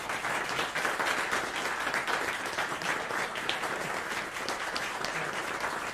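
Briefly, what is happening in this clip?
A moment of near silence.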